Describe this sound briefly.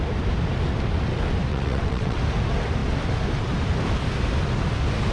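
Steady rushing of Niagara Falls, water pouring over the brink of the falls close by.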